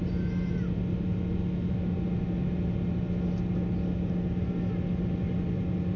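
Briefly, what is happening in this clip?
Jet airliner cabin noise during the climb after takeoff: the engines and rushing air make a loud, steady noise with a constant low hum underneath.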